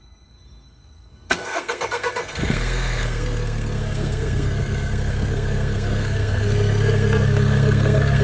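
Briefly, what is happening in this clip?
Volkswagen four-cylinder car engine cold-started for the first time of the day, heard close up at the open oil-filler neck over the camshaft.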